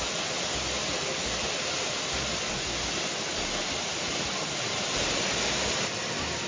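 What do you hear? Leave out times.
Waterfall pouring into a rock pool.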